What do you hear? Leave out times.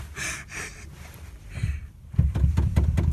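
Phone microphone being handled and rubbed against a car seat: faint rustles and clicks.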